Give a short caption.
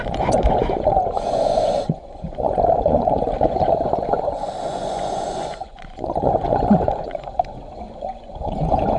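Scuba diver breathing through a regulator underwater.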